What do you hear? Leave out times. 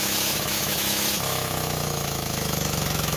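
Small single-cylinder air-cooled diesel engine running with a fast, even knock, its speed stepping up and down several times as the throttle pedal is worked.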